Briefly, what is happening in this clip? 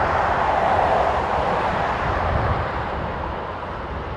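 Jet airliner on final approach, a Boeing 767: a steady broad engine roar that swells and fades.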